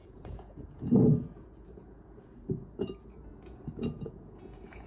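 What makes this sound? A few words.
glass jar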